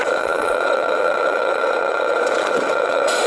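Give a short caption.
Radio-controlled model construction machine running steadily.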